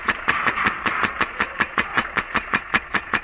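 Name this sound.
paintball marker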